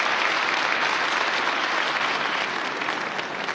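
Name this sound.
audience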